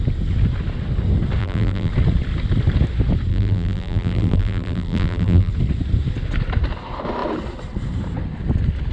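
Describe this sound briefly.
Heavy wind buffeting the microphone over a steady low rumble of tyres rolling fast on a dirt trail, as on a mountain-bike descent.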